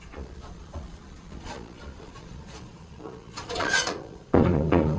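Metal livestock-trailer hardware: light clicks and knocks, then about three and a half seconds in a scraping rattle as a latch pin is drawn out of the trailer gate. About a second later comes a sudden, louder clatter that carries on as the gate is swung open.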